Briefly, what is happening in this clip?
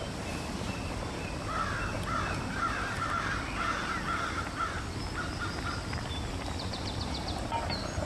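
Crows cawing in repeated bouts.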